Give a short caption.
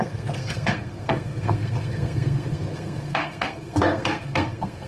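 Chef's knife chopping a soft, peeled roasted tomato on a plastic cutting board.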